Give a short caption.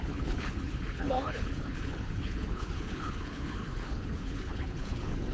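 Busy city sidewalk ambience in light rain: indistinct voices of passersby, footsteps on wet paving and a steady rumble of traffic.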